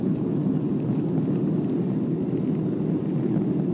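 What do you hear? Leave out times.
Deep, steady cabin rumble of a Boeing 777-200 taxiing on its twin jet engines at low power, heard from inside the passenger cabin.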